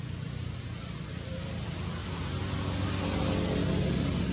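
A motor vehicle engine running close by, getting louder, with a low rumble and a faint engine note from about one and a half seconds in.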